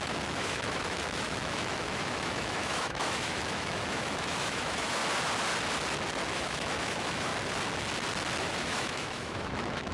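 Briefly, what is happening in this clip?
Steady rushing wind buffeting the microphone of an action camera on a motorcycle at highway speed, drowning out the engine.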